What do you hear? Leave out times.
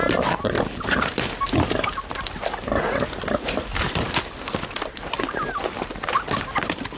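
Pigs grunting and crunching on split coconuts, with many sharp cracking clicks as they chew, and chickens clucking around them.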